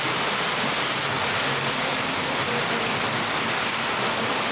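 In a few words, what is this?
rain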